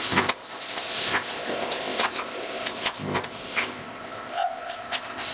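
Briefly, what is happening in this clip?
Sigma automatic feed drill, drive and rivet machine cycling along a wooden board.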